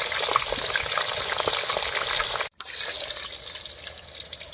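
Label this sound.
frying oil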